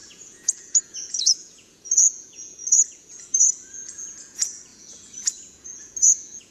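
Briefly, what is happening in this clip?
Hawfinch calling.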